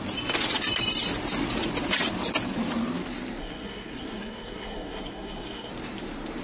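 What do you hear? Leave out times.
Chicken in cream sauce cooking in a metal karahi.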